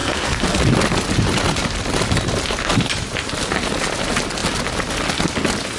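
Bicycle tyres rolling slowly over a gravel lane: a steady crunching crackle full of small clicks.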